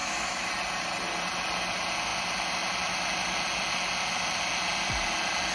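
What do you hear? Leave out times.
Visuo folding quadcopter drone's small electric motors spinning on a table with the propellers removed.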